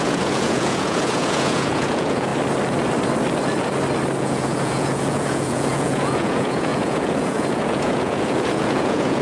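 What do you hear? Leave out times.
Sterndrive bowrider running at speed.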